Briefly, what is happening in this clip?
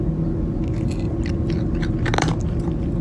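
A tabby cat crunching dry kibble from a plate, with a few sharp crunches standing out over a steady low hum.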